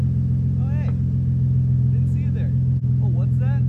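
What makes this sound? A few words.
car engine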